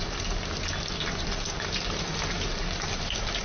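Battered jackfruit pakoras deep-frying in hot oil in a kadhai: a steady sizzle with many small, irregular crackles and pops.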